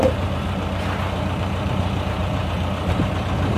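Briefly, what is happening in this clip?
Diesel engine of heavy equipment idling steadily.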